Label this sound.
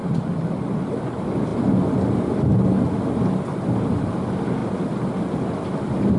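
thunder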